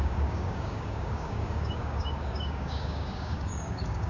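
Open-air ambience: a steady low rumble of wind on the microphone, with a few short high bird chirps in the middle.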